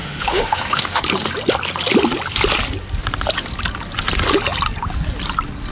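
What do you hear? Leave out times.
A small hooked rainbow trout splashing at the river surface as it is reeled in close, with irregular splashes, sloshing and bubbly plops of water.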